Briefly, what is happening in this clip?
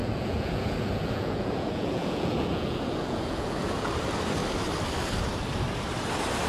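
Sea waves washing against a rocky shore, a steady surging noise, with wind rumbling on the microphone.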